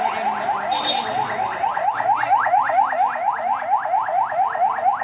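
Emergency vehicle siren in fast yelp mode: a quick repeating rising sweep, about five or six a second, growing more distinct about one and a half seconds in.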